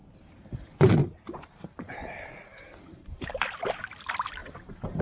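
Splashing close to the microphone as an undersized snapper is let go and splashes at the sea surface, with a loud splash or knock about a second in, a run of smaller splashes around three and a half seconds in, and another loud one near the end.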